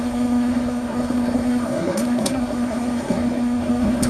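Wire balloon whisk working in a stainless steel saucepan, giving a few light ticks of wire against metal, over a steady low hum.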